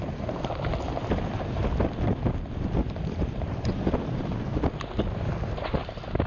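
Wind buffeting the microphone of an action camera carried on a galloping horse, a loud rough rumble, with irregular dull thuds of horses' hooves striking sand underneath.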